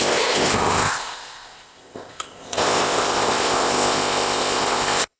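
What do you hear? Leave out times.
Pneumatic impact wrench tightening the bolts on a steel snow plow frame. It gives a few short bursts.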